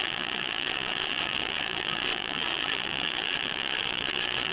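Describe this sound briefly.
PCMC napkin-folding machine running steadily at production speed: a loud, even machine din with a bright hiss on top, unchanging throughout.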